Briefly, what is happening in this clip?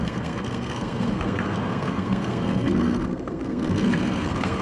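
HO scale 0-6-0 steam switcher model running on the track: its small electric motor whirs and its wheels clatter steadily, with a few sharp clicks.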